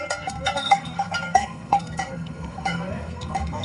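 Metal bells on a yoked pair of oxen's neck straps clanking irregularly as the team walks, growing fainter toward the end.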